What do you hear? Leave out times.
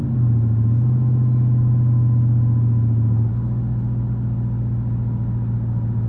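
Inside the cabin, the straight-piped exhaust of a 2013 Chrysler 300C's 5.7 L Hemi V8 (gutted catalytic converters, no resonators, no mufflers) gives a steady low drone while the car drives along.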